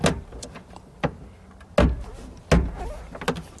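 A new cab recirculation air filter being lined up and pushed into its housing behind the seat of a Bobcat skid steer: a handful of sharp knocks and clicks against the plastic panel, the two loudest, with a thump in them, less than a second apart about halfway through.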